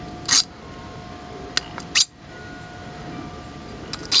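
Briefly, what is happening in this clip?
Freshly sharpened steel root-pruning shears worked open and shut by hand, giving scattered metallic clicks and snips.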